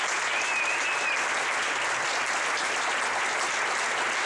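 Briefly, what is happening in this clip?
Audience applauding: steady, dense clapping from a roomful of people.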